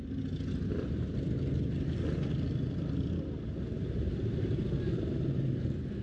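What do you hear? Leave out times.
Several motorcycle engines running at low speed in a slow-moving group, with a steady mixed engine rumble.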